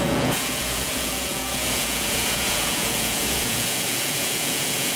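Compressed-air blast hissing steadily as it cleans and dries a machined part, starting about half a second in.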